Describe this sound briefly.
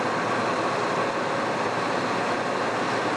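Heavy machinery running steadily: a constant engine-like drone under a broad hiss, with no change in speed.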